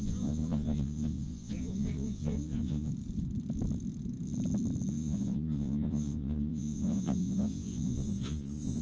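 Steady low rumble with scattered knocks and muffled voices. A thin steady high whine runs through it and drops out briefly about five and a half seconds in.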